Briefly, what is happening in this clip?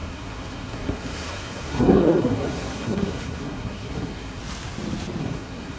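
Steady rain falling.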